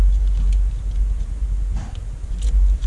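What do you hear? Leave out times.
A steady low rumble, with a few faint taps and rustles from hands pressing tape onto the wires on the back of an LCD panel.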